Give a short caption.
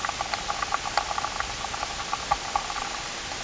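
Underwater sound of a shallow stream over gravel: a steady rush of current with many small, irregular clicks and ticks.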